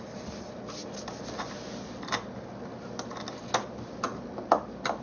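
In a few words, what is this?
screwdriver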